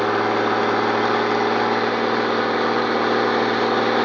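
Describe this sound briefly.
A 1958 Kenworth logging truck's Cummins 220 diesel labouring uphill under a full load of logs, with a deep, open exhaust note through a four-inch pipe and a gutted muffler.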